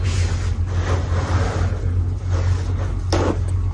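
Paper towel being pulled off a roll: a faint papery rustle with one short tear about three seconds in, over a steady low hum.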